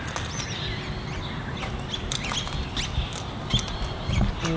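Birds chirping in short calls over steady outdoor background noise, with a scatter of sharp clicks and a low thump near the end.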